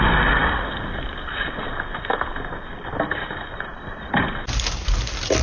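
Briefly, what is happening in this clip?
A big-bore blowgun shot at feeding hogs.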